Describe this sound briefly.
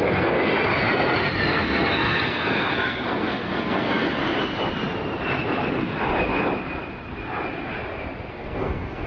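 A-10 Thunderbolt II's twin turbofan engines as the jet flies past, a steady roar topped by a high whine that falls slowly in pitch through the pass.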